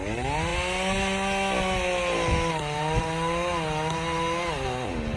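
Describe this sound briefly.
Two-stroke chainsaw cutting burnt ponderosa pine, revving up and down in repeated bursts.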